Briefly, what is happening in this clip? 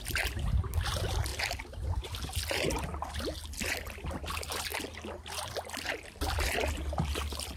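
Kayak paddle strokes in calm water: the blade dips, splashes and drips, with water trickling and sloshing at the hull, over a low rumble.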